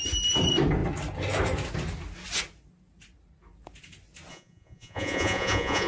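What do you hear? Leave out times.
Old lift's doors being worked.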